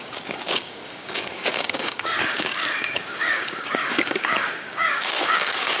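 Crows cawing several times, with the crackle and rustle of dry leaf litter being handled close by. The crackling is loudest about three quarters of the way in.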